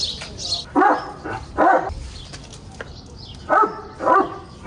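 A dog barking in short barks: two, then after a pause of about two seconds, three more in quick succession.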